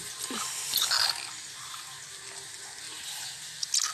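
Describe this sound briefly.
Baby monkey and baby sucking milk from feeding bottles: small wet sucking and smacking clicks at the bottle teats, scattered through.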